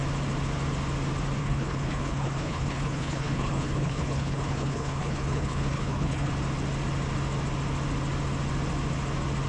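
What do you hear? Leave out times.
Helicopter engine and rotor noise heard inside the cabin: a loud, steady low drone with a rushing noise over it, unchanging throughout.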